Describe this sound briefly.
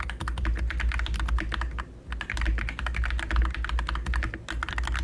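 AWS68 mechanical keyboard with lubed Akko CS Ocean Blue tactile switches and PBT Cherry-profile keycaps being typed on fast with both hands: a dense stream of key clacks broken by short pauses.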